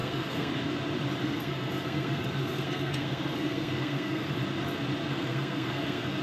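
A steady low mechanical hum with an even rushing noise, unchanging throughout, and one short knock just before the end.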